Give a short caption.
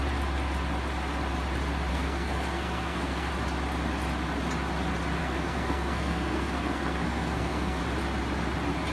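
Miniature train's engine running with a steady low drone as the train rolls slowly along the track.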